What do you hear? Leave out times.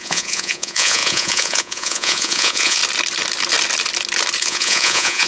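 Clear plastic bag crinkling as it is pulled open and unwrapped by hand.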